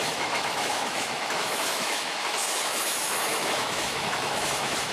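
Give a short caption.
Freight train wagons passing at speed over rail joints: a rapid, continuous clickety-clack of wheels on the joints.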